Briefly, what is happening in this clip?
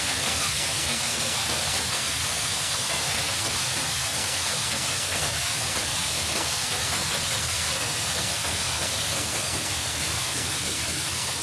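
Steady rain falling: an even hiss with no separate drops, knocks or other events standing out.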